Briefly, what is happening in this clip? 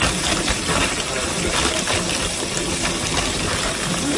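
White snapper fillets sizzling and crackling in hot oil in a cast-iron skillet.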